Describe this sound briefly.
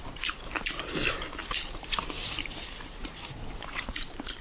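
Close-miked chewing and biting of fatty pork belly: many wet, sharp mouth clicks and smacks.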